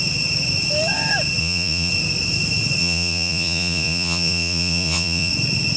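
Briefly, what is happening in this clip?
Steady high-pitched drone of forest insects, two unbroken tones held throughout.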